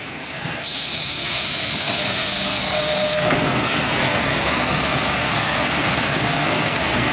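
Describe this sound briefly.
An automatic plywood feeding machine runs with a steady mechanical noise.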